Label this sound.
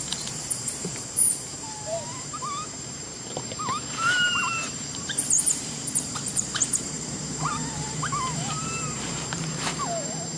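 baby monkey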